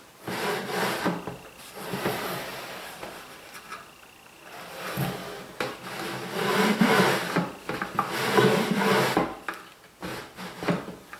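Wooden sliding box lid being pushed back and forth in its grooves: wood rubbing on wood in a series of slides that swell and fade, louder in the second half. It is a dry-fit test of how the lid slides, whose sides bind at tight spots.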